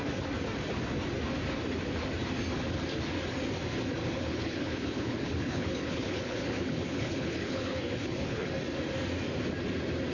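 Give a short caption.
CSX coal train's hopper cars rolling steadily past at close range: a continuous rumble and clatter of steel wheels on the rails.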